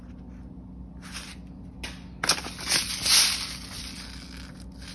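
Paper seed packets and newspaper packing rustling and crinkling as they are handled, in short irregular bursts, loudest from about two and a half to three and a half seconds in, over a faint steady low hum.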